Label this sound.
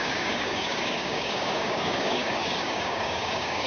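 train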